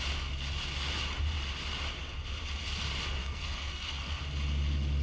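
Water rushing and spraying off a motorboat's bow as it runs at speed, with the engine's low, steady drone underneath.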